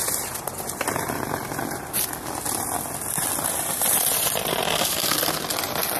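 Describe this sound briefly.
Portland streetcar cabin noise, a low rumble with faint rattles and scattered crackly clicks as the car rolls slowly into a stop.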